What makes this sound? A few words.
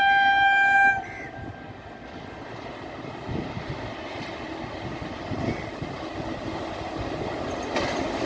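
train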